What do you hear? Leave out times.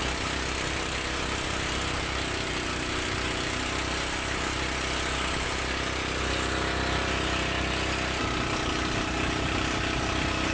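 Inboard engine of a motorized outrigger boat (bangka) running steadily, heard from on board with hiss of water and wind.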